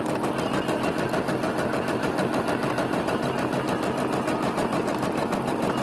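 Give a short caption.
Brother SE425 embroidery machine stitching out a design.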